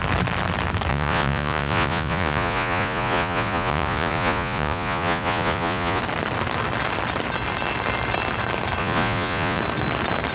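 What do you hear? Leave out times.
Steady rain falling on an umbrella close by, a dense even hiss of drops.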